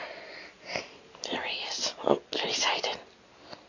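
A person whispering a few short phrases, with brief pauses, stopping a little after three seconds.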